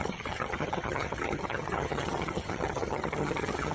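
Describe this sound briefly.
Popcorn popping in hot oil in a large iron wok: a steady sizzle packed with rapid pops that grow denser and a little louder as the batch fills the pan.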